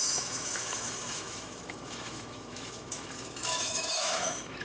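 Dry jasmine rice poured from a plastic measuring cup into an empty stainless steel saucepan: a hissing rush of grains on metal, heard briefly at the start and again more loudly for about a second near the four-second mark, with faint rustling of the rice bag and cup between.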